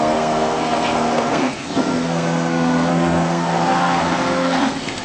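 Model cabin cruiser's 850-size water-cooled electric motor whining steadily under power. It drops out briefly about one and a half seconds in, comes back at a slightly lower pitch, and cuts back shortly before the end.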